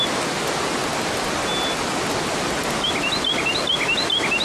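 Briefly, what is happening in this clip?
Steady rush of river water pouring over a dam's weir and through the rapids below.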